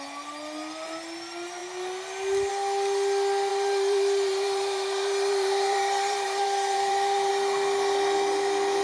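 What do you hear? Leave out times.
CNC router spindle spinning up.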